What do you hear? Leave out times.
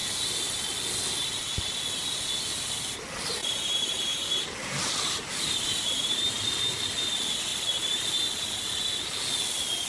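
Angle grinder with a sanding disc running against a large turned wooden piece: a high, steady whine that wavers slightly in pitch, over the hiss of abrasive on wood. It breaks off briefly a few times.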